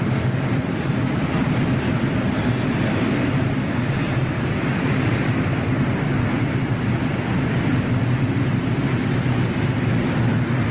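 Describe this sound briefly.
Freight train of tank wagons, hauled by a BR 230 'Ludmilla' diesel locomotive, rolling steadily past with a continuous low rumble.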